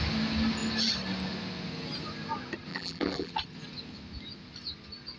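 Background noise with a steady low hum that fades out over the first two seconds, then a few sharp knocks about three seconds in from the plastic crate of vegetable scraps being carried and handled.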